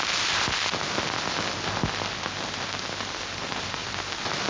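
Dense, rain-like hiss with many small crackles scattered through it, loudest in the first second, and two sharper knocks about 0.5 and 2 seconds in.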